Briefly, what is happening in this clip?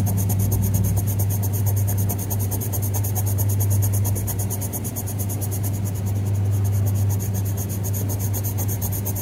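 Faber-Castell Polychromos coloured pencil scratching in light, repeated strokes on hot-pressed watercolour paper, over a steady low hum.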